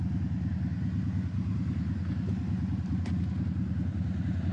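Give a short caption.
Can-Am ATV engine running on a trail ride, its pitch rising and falling as the throttle is worked.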